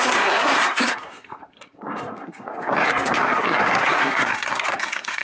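Loud crowd din from a gathering of children and adults, with clapping, in two bursts that drop away briefly about one and a half seconds in.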